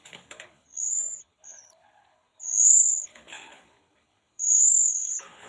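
Oriental magpie-robin nestlings begging: three thin, high-pitched calls about two seconds apart, the last held about half a second, with scratchy rustling in the nest between them.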